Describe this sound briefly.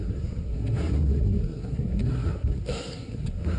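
Wind rumbling on the microphone over skate skis on snow.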